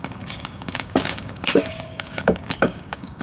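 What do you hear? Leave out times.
Wood campfire crackling, with sharp scattered pops.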